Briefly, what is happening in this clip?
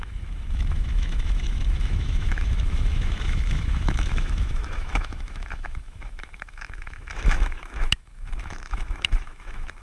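Wind rushing over a helmet camera's microphone while flying under an open parachute canopy: a steady rumble with crackling buffeting.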